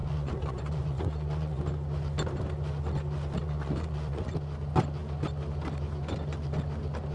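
Yanmar mini excavator's diesel engine running steadily as it digs a trench, with irregular clanks and knocks of the bucket and stones, one sharper knock about five seconds in.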